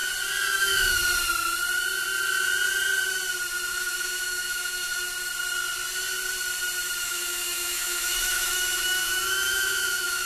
Tiny Hawk 2 short flight
Timestamp YMD : 20220130
Recording equipment : Zoom H5 stock capsule mic
Description of the sound : TinyHawk 2 micro quadcopter flying, microphone set at waist level and I'm flying infront of it, more or less hovering.
Recorded indoor.
Hope you enjoy :)
quad, fpv, indoor, micro, drone, micro-quad